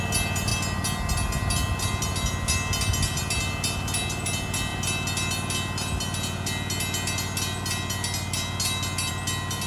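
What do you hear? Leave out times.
A 7.25-inch gauge miniature Union Pacific diesel train running on its track over a rapid, steady clicking.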